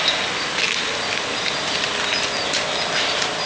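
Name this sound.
barrier gate drive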